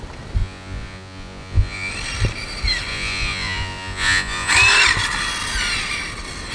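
Arrma Limitless 1/7-scale electric RC car's motor and drivetrain whining, the pitch rising and falling as the throttle changes. It is loudest about four and a half seconds in, with a rising whine over a rush of tyre and gear noise.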